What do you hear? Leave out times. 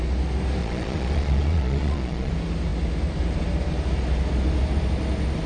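Scania L94UB single-deck bus's rear-mounted five-cylinder diesel heard from inside the saloon while under way: a steady low engine drone with road noise.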